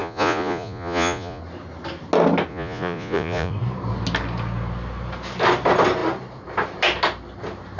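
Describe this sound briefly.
Scattered knocks and clicks of handling in a workshop.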